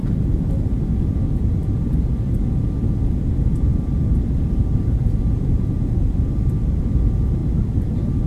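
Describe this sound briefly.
Cabin noise inside a Boeing 777-200ER airliner on approach to landing: a steady low rush of jet engines and airflow.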